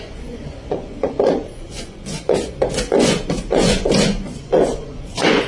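Chef's knife slicing an onion on a cutting board: about a dozen sharp knocks of the blade onto the board, irregular, coming two or three a second.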